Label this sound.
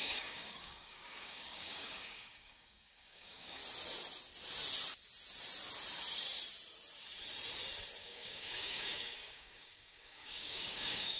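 hiss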